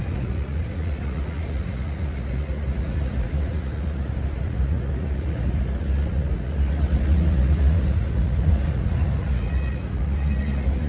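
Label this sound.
rumble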